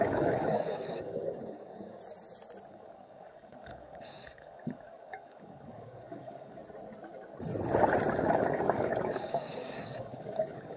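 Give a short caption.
Scuba diver breathing through a regulator underwater.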